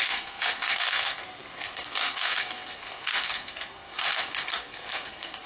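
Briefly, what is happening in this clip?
Plastic layers of a 3x3 Rubik's cube clicking and clacking as they are turned very fast, in rapid bursts of turns broken by brief pauses.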